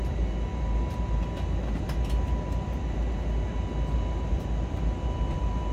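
Steady cabin noise inside an Airbus A320neo with CFM LEAP-1A engines: a loud, even low rumble of engines and airflow with a thin steady tone above it and a few faint ticks.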